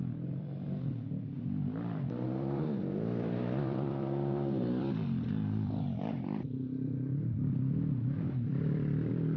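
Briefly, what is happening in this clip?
Small petrol engine of a child's off-road vehicle running and revving up and down over and over, its pitch rising and falling as it rides the dirt track.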